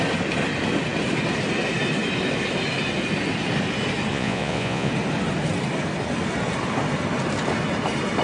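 Freight cars of a passing Conrail train rolling steadily by: a continuous rumble of steel wheels on rail with some clickety-clack over rail joints, and a faint high wheel squeal over it.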